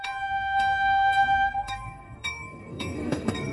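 A train horn sounds one long blast over a railroad crossing bell dinging about twice a second. Then the wheels of a passing train start clicking over the rail joints.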